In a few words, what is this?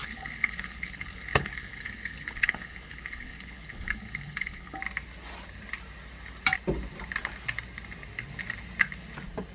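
frying egg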